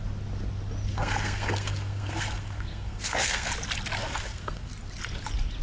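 Water sloshing and splashing against a small fishing boat, in a few short bursts, over a steady low hum.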